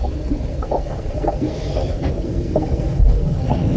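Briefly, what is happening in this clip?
Low steady rumble of water and wind around a bass boat.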